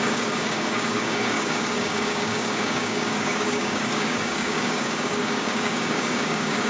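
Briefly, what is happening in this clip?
Benchtop metal lathe running steadily at a constant pitch while a pen blank is turned on it.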